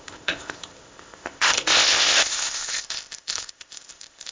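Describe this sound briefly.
Electric hand mixer whipping cream in a glass bowl.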